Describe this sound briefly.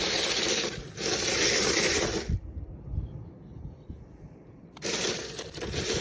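Radio-controlled toy Toyota Land Cruiser's segmented roller wheels scraping and crunching over the ground.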